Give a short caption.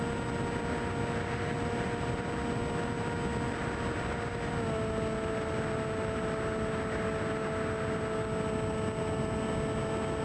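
Small electric RC airplane's motor and propeller whining steadily, heard from a camera on board, with rushing air noise beneath.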